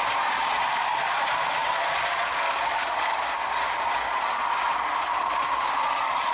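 Small electric drive motor and gearbox of a 1/16-scale RC model tractor whining steadily, with a light plastic rattle, as it tows a trailer across a concrete floor. The sound eases off in the middle as the tractor drives away and grows louder again near the end as it comes back.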